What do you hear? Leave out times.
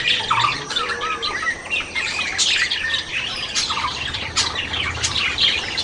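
Zebra finches and other small aviary birds chirping and calling continuously in many short, high notes.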